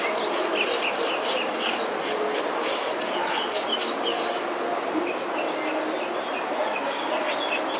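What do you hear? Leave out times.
Small hand trowel scraping and rubbing over a cement baluster in repeated short strokes.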